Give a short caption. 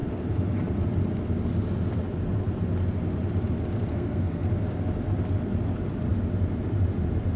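Steady low rumble of an engine and road noise from a vehicle driving slowly close behind a small group of racing cyclists.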